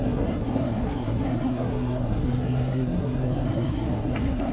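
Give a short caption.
Volvo B9TL double-decker bus's six-cylinder diesel engine heard from inside the bus while it drives, its note slowly rising and falling as it pulls.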